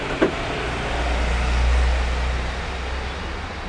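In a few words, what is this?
car door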